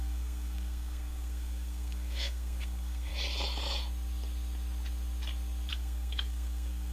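A person slurping cup noodles: a short slurp about three and a half seconds in, then a few faint clicks of chewing, over a steady low electrical hum.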